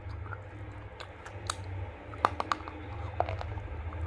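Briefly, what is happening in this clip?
Slate pencils being bitten and chewed close to the microphone: irregular sharp, dry crunches and cracks with chewing in between, coming in clusters.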